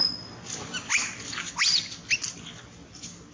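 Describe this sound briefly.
Long-tailed macaques calling.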